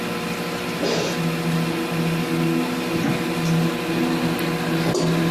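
Aquarium equipment humming steadily at a low pitch, with one sharp click near the end.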